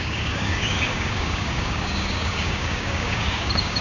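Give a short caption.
Outdoor ambience.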